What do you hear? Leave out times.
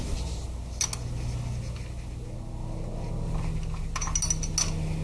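Scattered metallic clinks and taps of a hex key working the clamp bolt of a Harley-Davidson gear shift lever.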